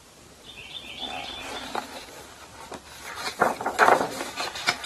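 A picture book's paper page being turned by hand: rustling with a few sharp flicks, loudest about three and a half to four and a half seconds in.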